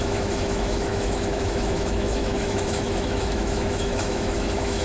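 Kitchen range hood extractor fan running: a steady whoosh with a constant hum.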